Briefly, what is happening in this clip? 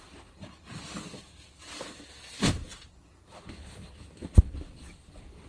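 Sleeping bag rustling as it is gathered up and stuffed into its stuff sack, with irregular handling noises and several sharp knocks.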